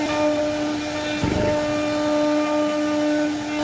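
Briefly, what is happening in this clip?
CNC wood router's spindle running with a steady whine over the rough noise of the bit cutting fluting into wood.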